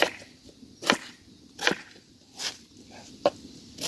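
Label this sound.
knife chopping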